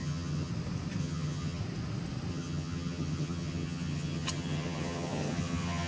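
Steady low rumble of motor traffic, with one sharp click about four and a half seconds in.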